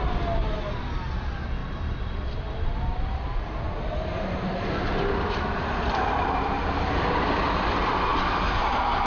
cologne, merheim, hohensyburgstr, tram station and gate
Cologne, Germany